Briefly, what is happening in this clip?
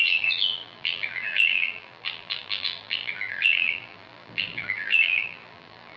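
Caged bulbul singing.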